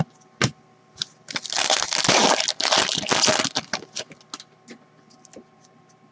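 Foil wrapper of a hockey card pack being torn open and crinkled for about two seconds, with a few light clicks of cards being handled before and after.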